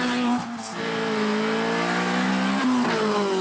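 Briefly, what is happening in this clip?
Honda Civic VTi rally car's 1.6-litre VTEC four-cylinder engine revving hard on a stage, its pitch repeatedly climbing and dropping with gear changes and lifts, over several passes.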